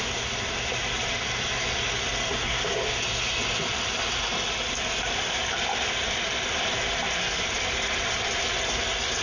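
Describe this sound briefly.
Curry gravy simmering in a pan with a faint, steady sizzle, while fried fish are lowered into it with a slotted spatula, giving a couple of soft knocks.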